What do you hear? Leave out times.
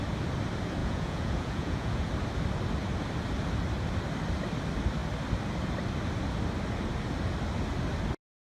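Large waterfall: a steady, dense rush of heavily falling water.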